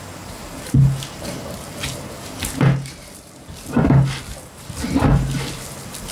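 Hands kneading a flour dough in a glass bowl, with four thumps, a second or so apart, as the dough is pressed down and the bowl knocks on the board beneath it.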